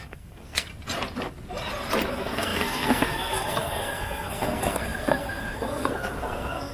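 Electric motor and geared drivetrain of an RC scale crawler whining as it climbs loose rock, with scattered clicks and clatters of stones under the tyres.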